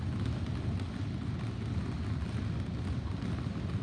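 Many basketballs being dribbled at once on a hardwood gym floor during a low ball-handling drill, the overlapping bounces running together into a steady, dense drumming of thuds.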